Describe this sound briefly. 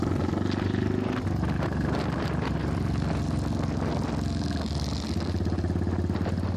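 Motorcycle engine running steadily while under way.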